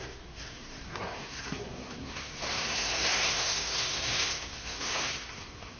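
Rustling noise lasting about two and a half seconds, starting about two and a half seconds in, with a few faint soft clicks before it.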